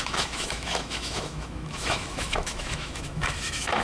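Comic books being handled on a wooden table: light paper rustles and page flicks, with a sharper knock near the end as a comic is set down.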